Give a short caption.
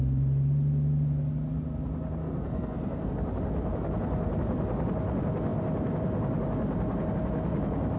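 Helicopter flying nearby, its engine and rotor running steadily.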